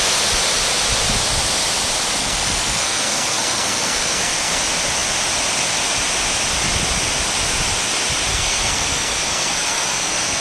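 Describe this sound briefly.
Water pouring over a dam's overflow spillway.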